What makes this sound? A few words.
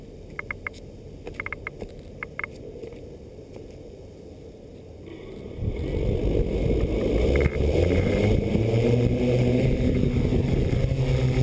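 drone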